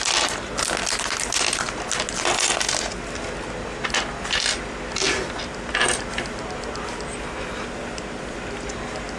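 Thin plastic bag crinkling as it is handled and small plastic building bricks are shaken out of it, for about three and a half seconds. Then a few separate light clicks of the small plastic pieces on a wooden tabletop.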